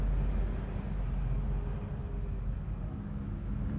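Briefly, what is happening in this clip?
Street traffic: engines of vans, pickups and motorbikes running and passing close by.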